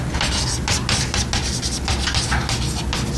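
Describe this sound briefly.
Chalk on a blackboard.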